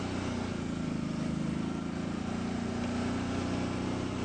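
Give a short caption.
A small engine running steadily.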